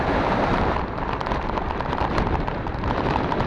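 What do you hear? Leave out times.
Steady rushing noise of wind on a body-worn microphone mixed with tyres rolling over a rough forest trail during a mountain-bike ride.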